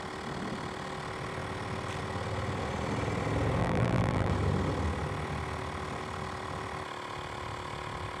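Xiaomi Mi portable electric air compressor switching on suddenly and running steadily, a buzzing hum with steady whining tones, as it pumps air into a car tyre toward its preset pressure. Its tone shifts slightly about three-quarters of the way through.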